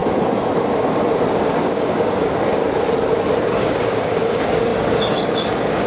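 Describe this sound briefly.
Class 33 diesel locomotive's Sulzer eight-cylinder engine running steadily as the train moves, heard from a carriage window.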